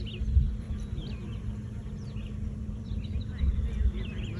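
Small birds chirping in many short quick calls over a steady low hum of bees working the lavender, with two brief low rumbles, one about half a second in and one near the end.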